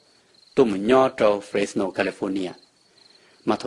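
Crickets trilling steadily and high-pitched, with a person speaking for about two seconds in the middle; the trill is heard alone in the short gaps before and after the words.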